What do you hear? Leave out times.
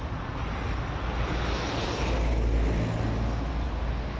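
Diesel locomotive approaching slowly, its engine running with a steady low rumble.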